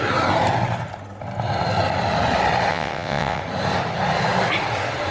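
Small electric motor of a remote-controlled toy car running as the car drives over a wooden floor, dipping briefly about a second in.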